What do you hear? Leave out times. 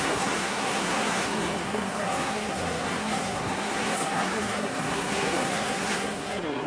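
Glass-bottom tour boat under way on choppy sea: a steady engine hum under wind buffeting the microphone and water rushing past the hull.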